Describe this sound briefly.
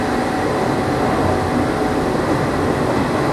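Running sound of a Nishitetsu 5000 series resistor-controlled electric train, heard from inside the car at speed: a steady rumble of wheels on rail with a steady whine from the traction motors.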